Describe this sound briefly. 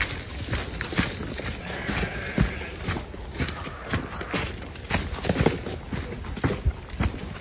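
Footsteps crunching and crackling through dry fallen leaves at a walking pace.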